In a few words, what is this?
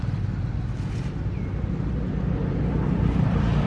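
motor vehicle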